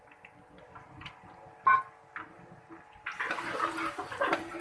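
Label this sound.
frying onions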